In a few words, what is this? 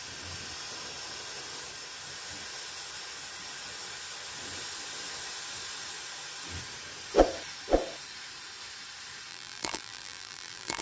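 inflatable chair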